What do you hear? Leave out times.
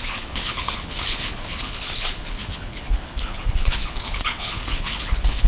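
Two Scottish Deerhounds play-fighting: scuffling and quick clicks of claws on patio paving, with brief dog whines.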